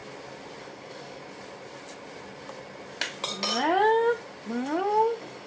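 A low steady background for about three seconds, then a few sharp clinks of a metal spoon against the steel pan as the pudding is tasted. Two drawn-out rising vocal sounds follow: a long "maar" and a rising hum of tasting.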